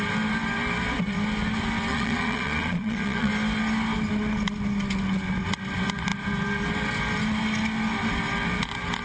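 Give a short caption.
Renault Clio Williams Group A rally car's 2.0-litre 16-valve four-cylinder engine at hard throttle, heard from inside the cabin: the revs hold high and rise.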